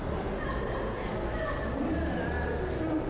Altstadt, Bremen, Deutschland - bremen, katharinenklosterhof, shopping mall
Inside the glass roofed shopping center. The sound of steps passing by on the solid stone pavement.
soundmap d - social ambiences and topographic field recordings